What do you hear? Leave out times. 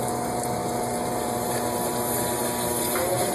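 Electric potter's wheel running with a steady motor hum, and wet clay swishing under the hands as it turns.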